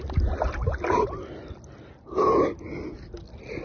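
A man's heavy, sharp breaths and grunts as he lowers himself into ice-cold water, the gasping of cold shock. One louder, longer breath comes a little past halfway.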